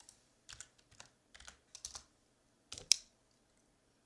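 Computer keyboard typing: irregular, fairly faint key clicks, with a louder pair of clacks about three seconds in.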